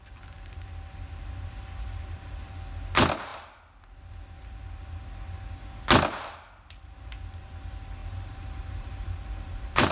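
Makarov PM pistol firing 9×18 mm rounds: three single shots a few seconds apart, each with a short echo off the indoor range.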